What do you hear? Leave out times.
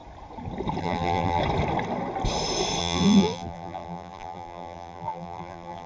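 Scuba diver breathing through a regulator underwater.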